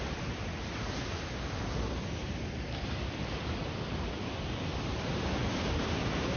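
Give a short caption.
Surf breaking on a sandy beach: a steady, even wash of waves with a low rumble.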